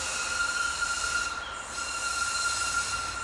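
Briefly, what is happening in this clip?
A Tatra tram's steel wheels squealing against the rails.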